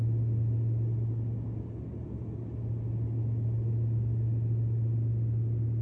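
Airliner cabin noise in cruise flight: a loud, steady low rumble with a deep hum, cutting off suddenly near the end.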